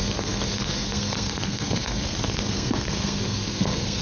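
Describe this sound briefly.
Background noise of an old film soundtrack: a steady hiss and crackle with scattered faint clicks over a low steady hum.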